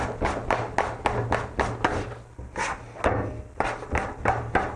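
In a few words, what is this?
dough scraper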